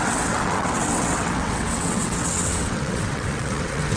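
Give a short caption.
Freight train cars rolling past close by.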